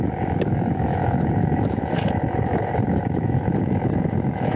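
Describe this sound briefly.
A boat's engine running steadily, mixed with wind rumbling on the microphone, with a few sharp clicks scattered through.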